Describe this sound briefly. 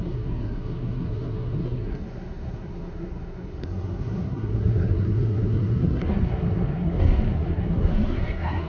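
Tour bus engine running as the bus drives through city traffic, its low drone rising and falling with the bus's speed.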